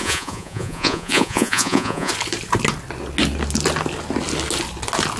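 Hands squeezing and stretching a large mass of pink slime, giving irregular sharp wet clicks and pops, the loudest about a second in and about halfway through.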